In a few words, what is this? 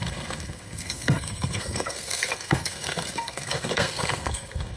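hammer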